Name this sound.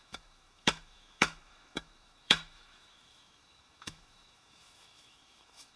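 post pounding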